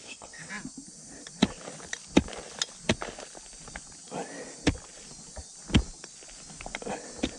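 A hand digging tool striking into soil and stones in a series of sharp, irregular knocks, digging down to a shallow metal-detector target, over a steady high hiss.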